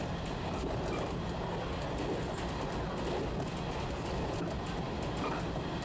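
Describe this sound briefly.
JR Kyushu 415 series electric train running at speed, heard from inside the front car: a steady rumble of wheels on rail with rapid light clicking.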